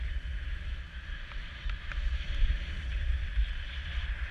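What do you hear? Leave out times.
Wind rumbling on the microphone while sliding downhill over packed snow.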